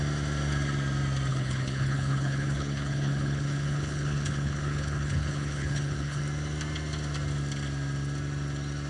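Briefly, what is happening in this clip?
Subcompact tractor engine running steadily under load while it drives a rear-mounted PTO rotary tiller through sod, gradually growing fainter as the tractor moves away.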